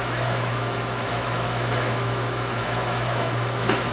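Steady low hum of room tone, with one small click near the end.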